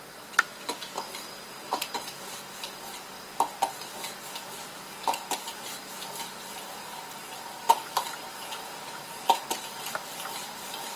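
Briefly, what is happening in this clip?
NSD Spinner gyroscopic wrist ball being handled and set going: irregular light clicks and ticks of the metal ball in the hand.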